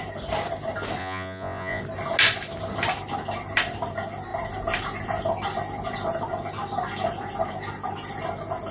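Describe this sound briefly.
Aquarium water trickling and dripping over a steady low hum.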